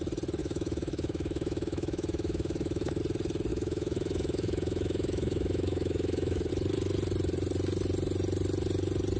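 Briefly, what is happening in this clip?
Motorcycle engine running while riding over a rough dirt road.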